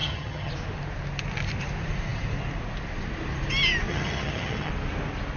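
A kitten gives one short, high meow that falls in pitch, about three and a half seconds in, over a steady low background rumble.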